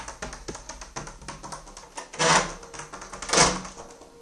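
Rapid light clicking, then two loud short clacks about a second apart from a wooden door's metal rim latch being unlocked.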